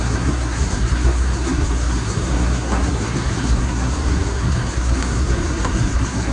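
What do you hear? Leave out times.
2015 Ford Explorer's 3.5-litre V6 idling steadily, heard from the driver's seat with the climate-control blower running. A few faint clicks of the dash control knobs being turned.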